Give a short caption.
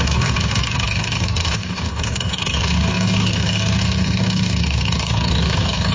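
An amplified engine-like rumble played through the field's speakers as the opening of a marching band show.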